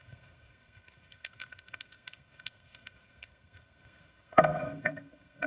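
Small scattered clicks and taps of an Electro-Voice 309A shock mount's plastic frames and elastic suspension cords being handled as the cords are stretched over the frame corners. A louder sound lasting about half a second comes near the end, with a shorter one just after.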